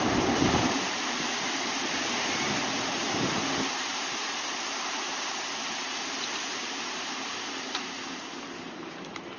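Water jetting from a broken water main: a loud, steady rushing spray that dies away over the last couple of seconds as the valve is turned shut. Two short sharp clicks come near the end.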